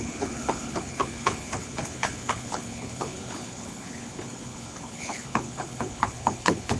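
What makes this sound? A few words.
footsteps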